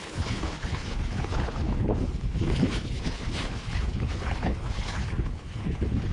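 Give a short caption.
Mountain bike riding over a rocky, leaf-strewn trail: tyres and bike clattering over rock and dry leaves, with wind rumbling on the microphone.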